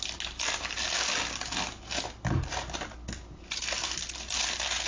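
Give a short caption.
Foil wrappers of 2019 Bowman Draft jumbo packs being torn open and crinkled by hand, in uneven rustling spells.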